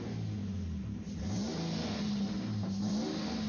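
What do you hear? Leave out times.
Nissan 300ZX Turbo's VG30ET V6 being blipped several times from idle, its pitch climbing and falling back with each rev, with a hissy rush at the top of some of the revs.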